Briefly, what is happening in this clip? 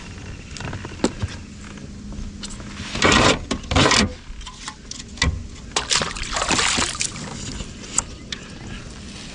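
Knocks, clicks and rustling of gear being handled in a fishing kayak as a plastic fish-measuring board is pulled out and laid down to measure a bass.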